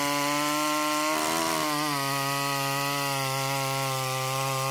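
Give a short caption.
McCulloch Pro Mac 850 two-stroke chainsaw running under load while cutting through a 26-inch hickory round.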